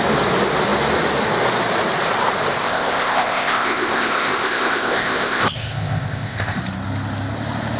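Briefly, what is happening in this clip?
Four-wheel drives, a Toyota LandCruiser 80 series and a Ford Escape, driving slowly along a muddy, puddled track, their engines running steadily under a broad rushing noise.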